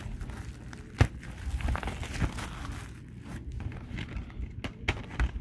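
Clear plastic shrink-wrap on a DVD case crinkling and tearing as it is pulled off by hand, with a few sharp clicks.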